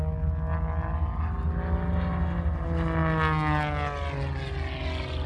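Aerobatic biplane's piston engine and propeller droning overhead, the pitch rising about halfway through and then falling away as it climbs through a manoeuvre.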